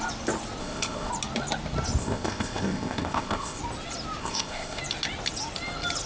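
Small, irregular clicks and taps of a screwdriver working the terminal screws and wires of a plastic two-pole wall switch, with birds chirping in the background.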